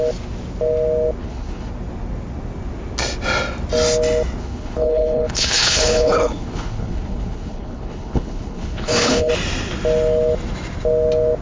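Telephone busy signal: a two-tone beep pulsing in groups of three, repeating with short pauses, which means the line is engaged and the call is not getting through. Between the beeps a man gasps and sighs, loudest about five and a half seconds in.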